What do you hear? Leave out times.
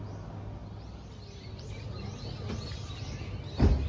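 Outdoor ambience of small birds chirping in quick repeated series over a steady low hum.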